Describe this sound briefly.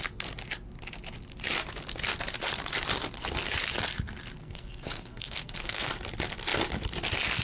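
Foil trading-card pack wrappers being crinkled and torn open by hand, with cards slid out and handled, in irregular bursts of crackling.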